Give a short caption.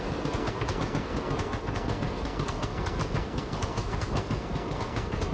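Indian Railways ICF passenger coaches rushing past at speed, their wheels clattering over the rail joints in a rapid, even clickety-clack over a steady rumble.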